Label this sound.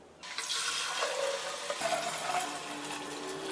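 water pouring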